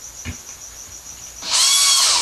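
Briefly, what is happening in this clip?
Cordless drill driving 1¼-inch screws through a wooden box top into its sides.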